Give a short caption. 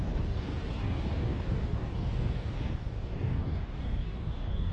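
Sea waves breaking and washing over rocks at the foot of a sea cliff, with wind buffeting the microphone.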